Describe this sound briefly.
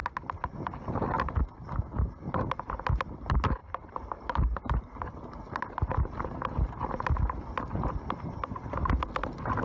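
YT Capra enduro mountain bike clattering down a rough dirt trail at speed: a dense, irregular run of knocks and rattles from the chain, frame and suspension over bumps and roots, over a steady rush of tyre and air noise.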